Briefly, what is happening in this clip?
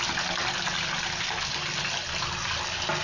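Tap water running into a plastic tub of fish pieces in a stainless steel sink, with splashing as a hand rubs and rinses the fish.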